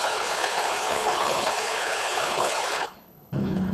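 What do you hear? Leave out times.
Bosch GBH 187-LI cordless rotary hammer in hammer-only mode, chiselling into a concrete floor with a loud, continuous hammering.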